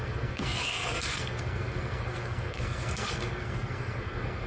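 Brief rustle of a diamond painting canvas and its plastic cover film under a hand in the first second or so, with a few faint clicks, then low steady room noise.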